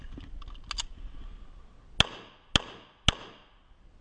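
Three pistol shots from a CZ SP-01 Tactical, evenly about half a second apart, in the second half. They are preceded by small metallic clicks and rustling of the gun being handled.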